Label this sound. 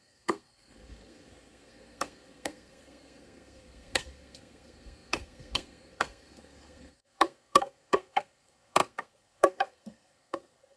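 chopping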